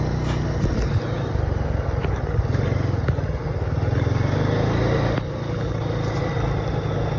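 Honda ATV engine running steadily while riding on a gravel road, with tyre and wind noise over it. The engine eases a little about two-thirds of the way through.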